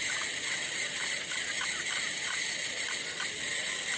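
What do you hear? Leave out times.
The electric drive of a small wheeled camera robot running as it rolls across grass, a steady whirring hiss with scattered light clicks.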